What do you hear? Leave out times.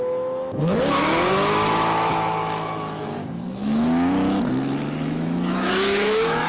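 High-performance sports car engines accelerating hard away one after another, each revving up in pitch through gear changes.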